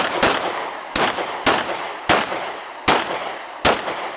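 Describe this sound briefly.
Handgun fired in a string of about a dozen shots during a practical shooting stage.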